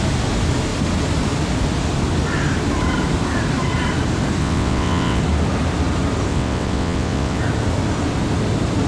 Rue du Craetveld, Bruxelles, Belgique - Les oiseaux
Sur ma terrasse.